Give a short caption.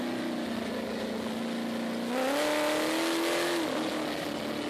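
Supercharged LS3 6.2-litre V8 of a sandrail under way on sand, heard on board.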